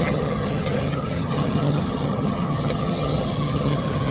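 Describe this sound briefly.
Long-handled propane torch burning steadily.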